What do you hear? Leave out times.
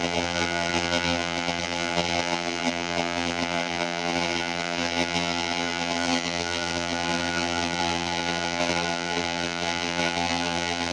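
Turbine helicopter running on the ground with its rotor turning: a steady high turbine whine over a constant rush of engine and rotor noise, holding level throughout.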